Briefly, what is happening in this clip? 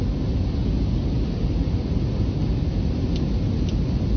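Steady, low cabin rumble of a jet airliner on final approach with its flaps extended: engine and airflow noise heard from inside the cabin at a window seat.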